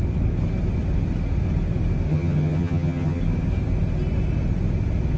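Steady low rumble heard inside a car's cabin while the car stands at a red light, with its engine idling. A faint steady high tone sits over it.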